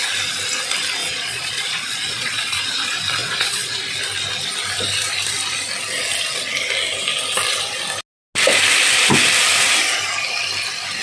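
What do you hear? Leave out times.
Chicken pieces sizzling steadily as they fry in oil over high heat in a pot, with a few light knocks of a spatula against the pot.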